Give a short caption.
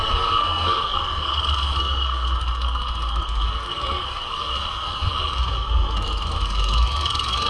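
1996 Suzuki LT80's small two-stroke single-cylinder engine running under way, its pitch rising and falling as the throttle opens and closes, over a heavy, uneven low rumble.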